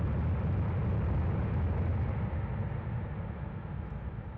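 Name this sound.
jet engine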